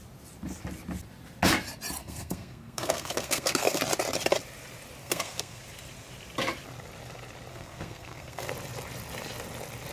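Cleaver chopping raw pork on a wooden chopping block, with one sharp chop standing out, then a spoon clattering and scraping pork pieces in a metal cooking pot, with a few single knocks. Near the end a steady hiss of pork and duck eggs simmering in the pot.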